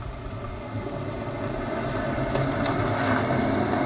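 Low rolling rumble that grows steadily louder as something approaches along the asphalt road, with faint scattered ticks above it.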